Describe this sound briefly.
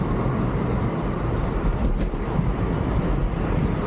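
Road traffic noise and wind rushing over the microphone of a camera on a moving bicycle, with a vehicle horn honking.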